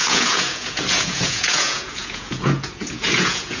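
Plastic packaging crinkling and rustling in several short bursts: comic-book polybags and bubble wrap being handled.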